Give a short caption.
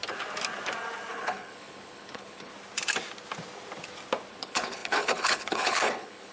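A Technics RS-B965 cassette deck's transport mechanism clicking and whirring in short bursts as its buttons are worked, with single sharp clicks later on, over a faint steady hum.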